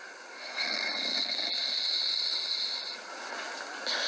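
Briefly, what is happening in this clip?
A sleeper's snoring.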